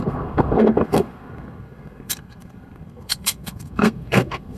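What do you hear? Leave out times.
Irregular sharp clicks, taps and short scrapes of small metal and plastic pieces being handled, from a 1:24 die-cast model car being worked on by hand.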